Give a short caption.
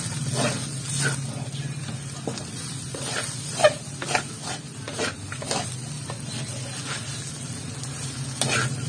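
A wooden spatula stirs and scrapes fish cake slices and carrot strips around a metal wok while the oil sizzles. Irregular clicks and scrapes of the spatula on the pan run throughout.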